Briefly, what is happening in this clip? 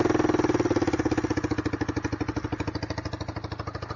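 Small motorcycle-type engine on a homemade go-kart running with the throttle worked at the carburettor.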